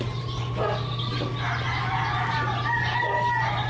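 A bird's long drawn-out call starting about halfway through and strongest near the end, over a steady low hum, with a couple of light knocks in the first second.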